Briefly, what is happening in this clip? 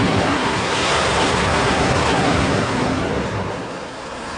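Sea surf.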